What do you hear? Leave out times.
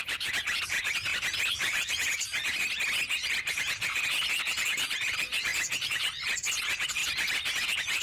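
A loud, unbroken din of many yellow-vented bulbuls (trucukan) chattering and scolding together, the noisy flock call played as a lure to draw wild birds down.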